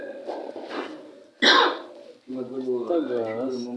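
Indistinct men's voices in a small room, with one short, loud, sudden burst about one and a half seconds in.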